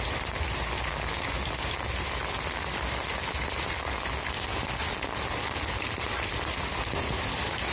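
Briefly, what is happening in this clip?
Steady rain falling on leaves, grass and wet ground, with many individual drops ticking sharply close by.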